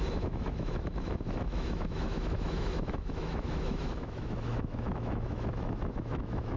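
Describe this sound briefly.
Wind rushing over a helmet-mounted action camera's microphone on a motorcycle at highway speed, over a steady engine hum that shifts slightly in pitch a couple of times.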